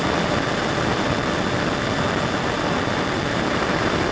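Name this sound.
electric ducted fan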